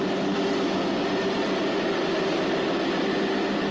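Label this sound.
brake dynamometer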